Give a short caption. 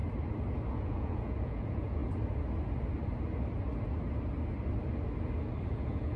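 Shinkansen train running, heard from inside the passenger cabin: a steady low rumble.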